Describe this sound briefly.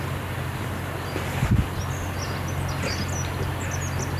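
Small birds chirping and twittering throughout over a steady low hum.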